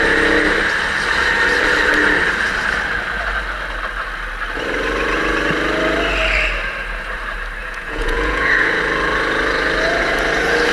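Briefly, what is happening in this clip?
Go-kart running at speed.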